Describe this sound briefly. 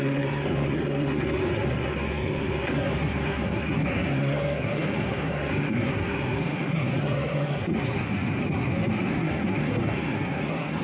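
Ship's deck crane machinery running steadily while the crane is worked. Its hum and whine step up and down in pitch several times.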